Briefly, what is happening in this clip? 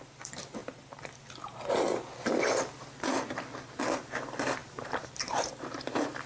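Maltesers soaked in cream being bitten and chewed: a scatter of short, crisp crunches and wet chewing.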